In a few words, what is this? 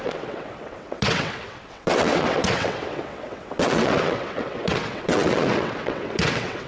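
fireworks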